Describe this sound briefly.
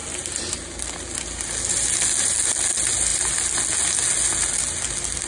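Eggs and cheddar sizzling steadily between the hot plates of a closed Cuisinart Griddler contact grill.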